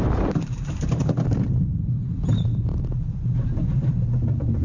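Roller coaster car running on a steel track: a steady low rumble with a burst of clattering clicks in the first couple of seconds, then a few single clicks.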